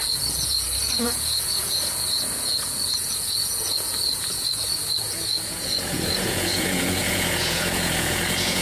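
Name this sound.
insect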